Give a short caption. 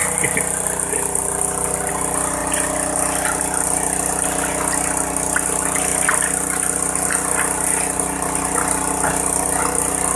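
Steady drone of the small motor pump draining the stream pool, with faint splashing in the mud.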